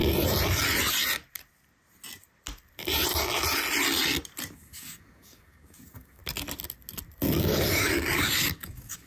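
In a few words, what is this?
sanding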